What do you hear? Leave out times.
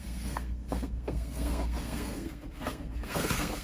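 Soft rustling and rubbing of a white protective wrap sheet being pulled off a telescope tube.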